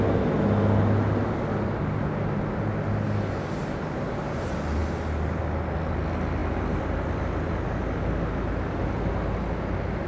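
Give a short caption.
Idling engines of traffic stopped in a highway jam: a steady low engine drone over road noise.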